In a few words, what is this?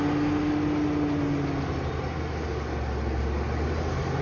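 bulldozer engine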